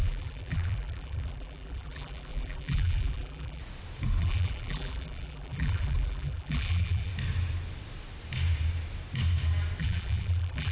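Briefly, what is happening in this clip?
Basketball bouncing on a hardwood gym floor in irregular thumps, with short high sneaker squeaks and footfalls from players moving on the court.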